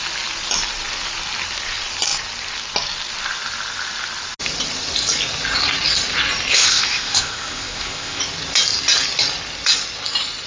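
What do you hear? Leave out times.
A spoon or spatula stirring and clinking against a cooking pan of frying onions and tomatoes, with a light sizzle under irregular sharp taps.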